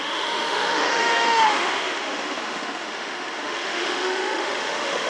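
A vehicle passing close by over steady street noise: the sound swells to its loudest about one and a half seconds in, its tone dropping slightly as it goes past, then fades back into the general traffic hum.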